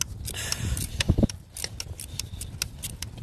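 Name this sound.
ratchet wrench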